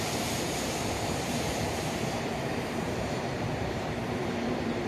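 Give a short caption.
N700A Shinkansen train arriving and rolling along the platform: a continuous running rumble with a steady low hum.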